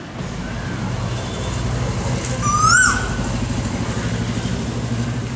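Male Asian koel giving one loud call about three seconds in, a note that rises and then drops away, with a fainter short call shortly before it. A steady low hum runs underneath.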